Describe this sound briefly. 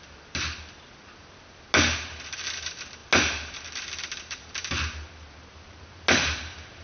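Aerial firework shells bursting overhead.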